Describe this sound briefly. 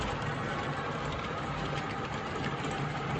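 American Flyer S gauge model freight train running past on the track.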